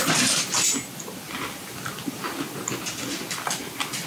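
Crunching of a crisp freeze-dried strawberry being bitten and chewed: a loud crunch in the first second, then fainter crackling ticks as it breaks apart in the mouth.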